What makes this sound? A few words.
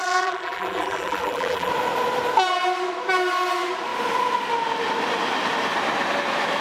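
train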